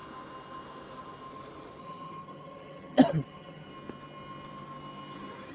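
Allett Stirling battery cylinder mower running for scarifying: a steady high whine from the motor and reel, broken about two and a half seconds in by one sudden loud clatter that drops quickly in pitch.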